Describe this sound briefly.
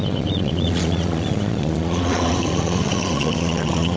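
A steady low motor hum.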